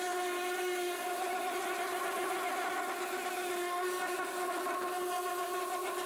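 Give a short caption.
Pressure washer running steadily: the water jet hissing against the stripped steel of the truck cab over the pump's even whine.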